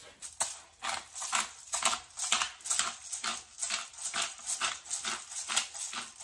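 Pepper mill grinding black peppercorns: a regular scraping crunch, about two to three twists a second, starting about half a second in.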